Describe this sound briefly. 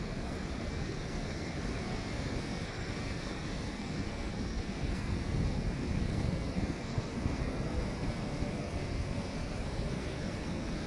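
Ocean surf washing in over a sand-and-pebble shore: a steady rush of water, with no separate crashes.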